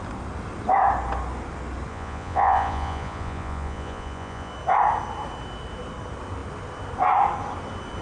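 A dog barking five times, about two seconds apart, over a steady low hum.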